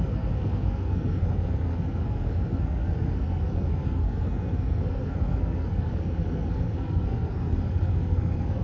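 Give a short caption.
Road and engine noise inside a moving car: a steady low rumble.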